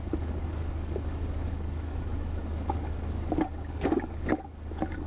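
Steady low rumble, with a few soft knocks and rustles about three to four and a half seconds in as fingers thread bait onto a small fishing hook.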